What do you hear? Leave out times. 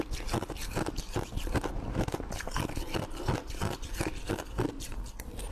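Close-miked crunching and chewing of mouthfuls of freezer frost, mixed with a metal spoon scraping through the frost in the bowl.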